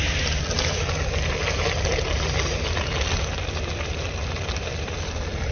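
Steady rumbling noise from a gas camp stove burning under a pot of boiling ramen, with wind buffeting the microphone.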